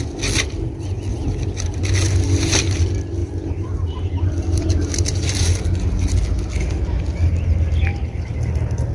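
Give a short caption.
A plastic comb stroking through a long-haired white cat's fur: several soft brushing swishes.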